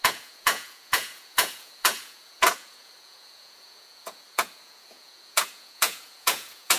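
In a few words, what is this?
wood chopping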